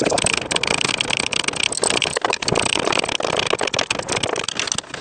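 Metal hand tools and fittings clicking and rattling in quick, irregular strokes as nuts and bolts on a sailboat's rudder hardware are worked loose.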